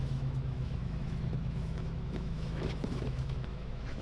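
Two grapplers scuffling and shifting their weight on a foam mat, with scattered soft knocks and one sharper thump about three seconds in, over a steady low room hum.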